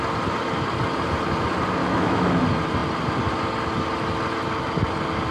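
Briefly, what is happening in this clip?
Sur-Ron X electric dirt bike riding on pavement: a steady whine from the motor and drivetrain over wind rush and road noise.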